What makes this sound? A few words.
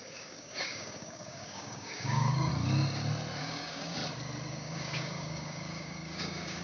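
motorcycle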